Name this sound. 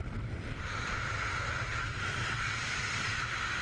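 wind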